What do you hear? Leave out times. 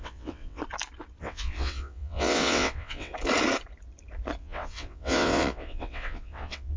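Close-miked eating of noodle soup with sausages: wet chewing and biting throughout.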